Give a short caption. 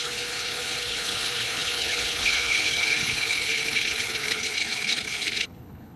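Electric angle grinder running steadily and grinding metal, cutting off the rusted, stripped screws that hold a car's rear brake rotor.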